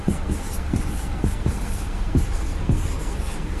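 Marker pen writing on a whiteboard: a faint run of short, irregular strokes and taps over a low room hum.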